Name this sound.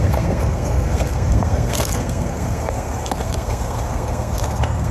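wind noise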